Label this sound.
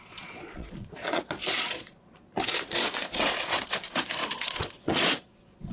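wrapping paper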